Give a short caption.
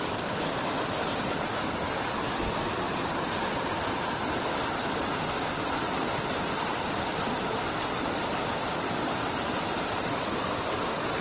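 Steady rush and splash of a small creek's riffle pouring into a pool, close by.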